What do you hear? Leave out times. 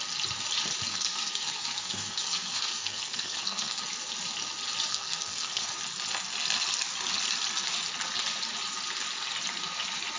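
Breaded chicken pieces deep-frying in hot oil: a steady sizzle.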